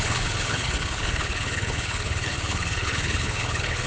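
Small motorcycle with a passenger sidecar, its engine running at an even, steady pace while riding along a dirt track.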